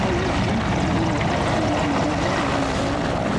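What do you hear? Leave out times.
Antonov An-2's nine-cylinder radial engine and propeller running at low power as the biplane taxis. The drone is steady.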